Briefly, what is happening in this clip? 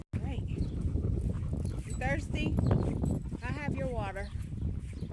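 Steady rumbling noise on a handheld phone's microphone during a walk.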